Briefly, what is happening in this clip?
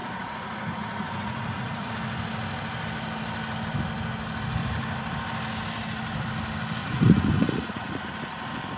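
Steady hum of a far-off motor vehicle engine.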